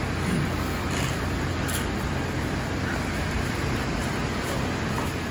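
Steady low background rumble of ambient traffic noise, with a few faint clicks.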